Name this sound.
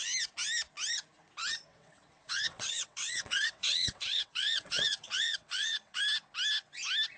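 budgerigar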